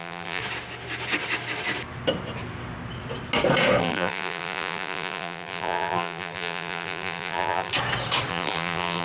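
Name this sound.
grill grate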